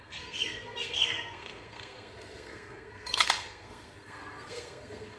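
Two short high chirps from a small bird in the first second and a half, then a sharp click of a metal spatula against the metal casting flask about three and a half seconds in, as moulding sand is cut and lifted.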